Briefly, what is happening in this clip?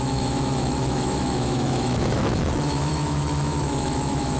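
Tricopter's motors and propellers droning loudly in flight.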